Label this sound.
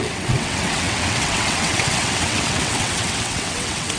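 wind in leaves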